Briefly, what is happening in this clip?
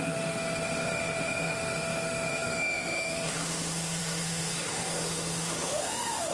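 Unisign Uniport machining centre milling a railway bogie frame under flood coolant: a steady high whine from the cutting over the hiss of the coolant spray.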